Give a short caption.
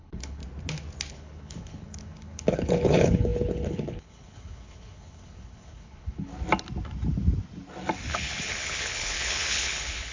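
Cooking sounds.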